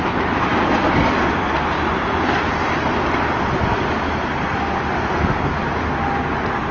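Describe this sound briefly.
Steady rumble of traffic and distant heavy machinery.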